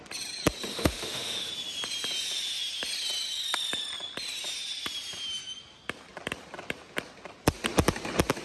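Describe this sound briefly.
Aerial fireworks going off in quick succession: a rapid string of sharp bangs over continuous crackling.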